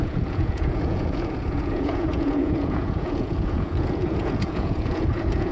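Steady wind buffeting on a GoPro's microphone from a mountain bike riding along a sandy dirt track, mixed with the rumble of the tyres rolling over the ground.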